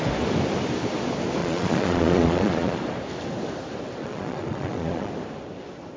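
Ocean waves surging and breaking. The wash builds to its loudest about two seconds in, then eases off.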